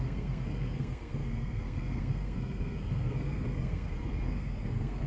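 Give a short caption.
XCMG XE155DK crawler excavator's diesel engine running steadily, a low, even drone.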